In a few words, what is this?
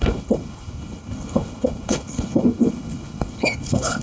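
hen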